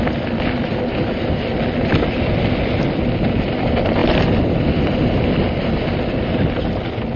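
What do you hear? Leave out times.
Ibis Mojo HD mountain bike ridden over a dirt trail: a steady rush of wind on the microphone and tyre rumble.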